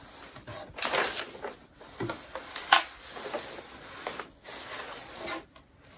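Gray flat-pack furniture panels being handled and shifted on carpet: irregular soft scrapes and rustles, with a sharper knock about two and a half seconds in.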